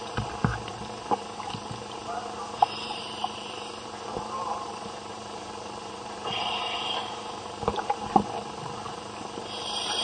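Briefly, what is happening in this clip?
Scuba diver breathing through a regulator underwater, faint.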